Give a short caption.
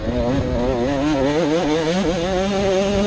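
85cc two-stroke motocross bike engine revving hard under racing throttle, its pitch climbing in three long runs with drops between as the throttle is rolled off.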